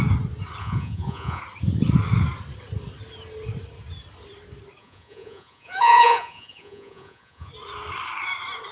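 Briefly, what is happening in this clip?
Backyard poultry calling: scattered short calls from chickens and young birds.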